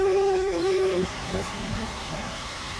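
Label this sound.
singing voice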